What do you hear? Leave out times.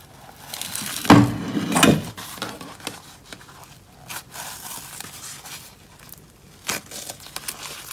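Green slime being pressed, stretched and squeezed by hand: soft sticky crackling and tearing sounds.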